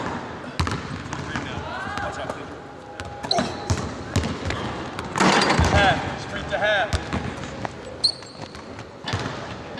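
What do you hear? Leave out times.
A basketball bouncing on a hardwood court in a large empty arena, with short squeaks and a few louder hits.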